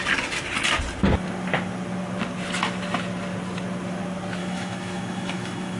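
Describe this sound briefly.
Paper cards being pulled off a mirror and handled.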